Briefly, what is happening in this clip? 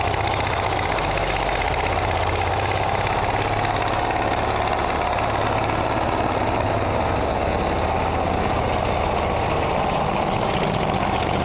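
Engine of a Nimbus Junior 2 motorised dumper running steadily, its level hardly changing.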